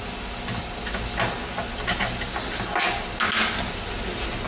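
A cover screw being turned out by hand at the base of an Interlab laboratory analyser: scattered small clicks and taps, the loudest two about three seconds in, half a second apart.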